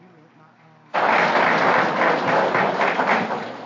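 Audience applause that starts abruptly about a second in and then slowly fades.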